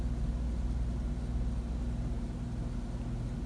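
KitchenAid stand mixer's motor running with a steady low hum, its paddle beater mixing bread dough in the steel bowl.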